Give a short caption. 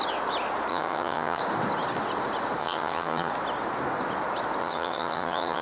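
Small birds giving quick, high chirping calls over a steady background hiss.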